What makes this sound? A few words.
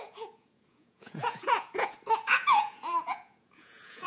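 baby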